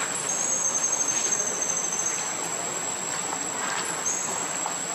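Insect chorus: a steady high-pitched whine with a second, pulsing trill that comes in twice, about half a second in and again near the end.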